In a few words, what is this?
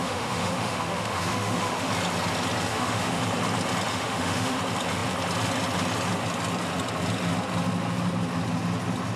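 truck engine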